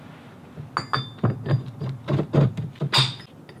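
Pieces of a machined steel rivet die being pulled apart and set down on a wooden workbench: a run of metal clinks and knocks starting about a second in, one near the start ringing briefly, the loudest near the end.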